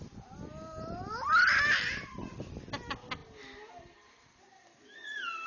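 A small child's high-pitched squeal that rises steeply in pitch over about a second and is loudest near its top, over the rumble of the phone being handled. A few sharp clicks follow, and a second call gliding down in pitch begins near the end.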